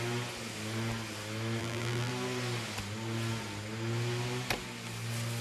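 A small engine running steadily, its pitch wavering slightly. A faint click about halfway and a sharp knock near the end.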